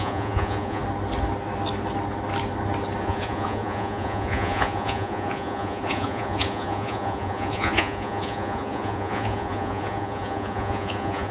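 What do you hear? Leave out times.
Close-up eating sounds of a person chewing rice and fish curry eaten by hand: soft wet squishing and frequent small clicks of the mouth and fingers. A steady low hum runs underneath.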